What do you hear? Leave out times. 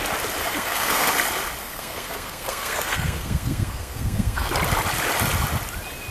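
Shallow sea water lapping and splashing around a man wading and handling a cast net.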